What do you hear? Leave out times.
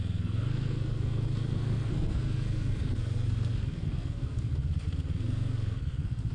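Snowmobile engine running under way, a steady drone mixed with wind and track noise.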